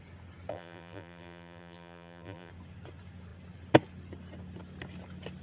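Scattered light clicks and knocks of hands handling a plastic knapsack sprayer, with one sharp loud knock about three and a half seconds in, over a low steady hum.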